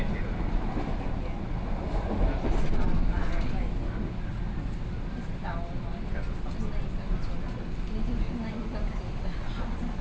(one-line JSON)
{"title": "Pingzhen, Taoyuan County - Local Express", "date": "2013-08-14 16:03:00", "description": "from Puxin Station to Zhongli Station, Sony PCM D50 + Soundman OKM II", "latitude": "24.94", "longitude": "121.21", "altitude": "148", "timezone": "Asia/Taipei"}